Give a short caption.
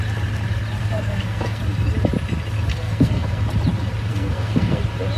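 Muffled, indistinct voices, only a mumble, under a steady low hum.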